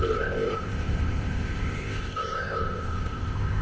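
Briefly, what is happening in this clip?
Busy city street traffic: a steady rumble of engines and tyres.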